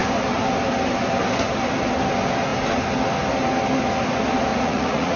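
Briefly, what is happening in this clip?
Steady mechanical hum of a fan, unchanging throughout.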